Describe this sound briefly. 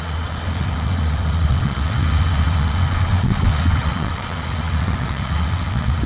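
Ford farm tractor running steadily under load as it pulls a John Deere 410 round baler through windrowed hay.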